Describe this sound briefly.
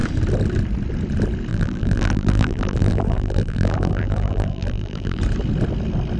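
Mountain bike ridden over a rough dirt and gravel track. Knobby tyres rumble continuously, wind buffets the microphone, and frequent short clicks and rattles come from the bumps.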